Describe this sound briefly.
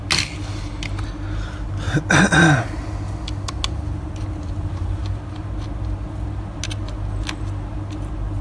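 Small tools and parts being handled during the disassembly of a smartphone.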